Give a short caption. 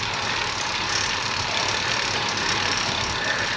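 Steady rush of wind noise on a camera moving at cycling speed with a track bike.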